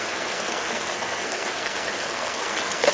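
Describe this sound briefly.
Steady rushing of running water, like a nearby stream.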